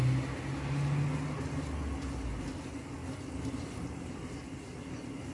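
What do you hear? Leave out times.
A steady low kitchen hum.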